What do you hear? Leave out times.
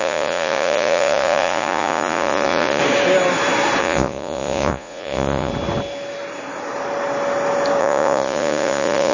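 Small Bissell vacuum cleaner running on carpet: a steady whine over a rush of air.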